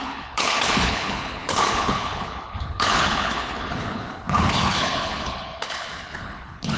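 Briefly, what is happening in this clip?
Badminton rackets striking a shuttlecock in a fast doubles rally.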